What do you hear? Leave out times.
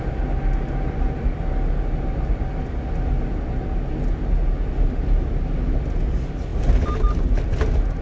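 Steady engine and road noise of a 1-ton truck cruising at highway speed.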